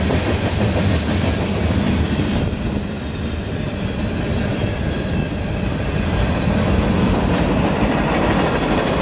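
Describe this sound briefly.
Freight train of tank cars, covered hoppers and boxcars rolling past, a steady rumble with the wheels clicking rapidly over the rails.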